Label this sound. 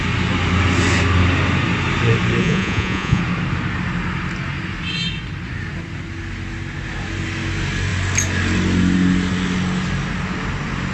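vehicle engine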